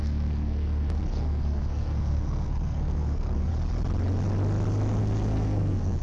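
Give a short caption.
Light aircraft's engine and propeller droning steadily in flight.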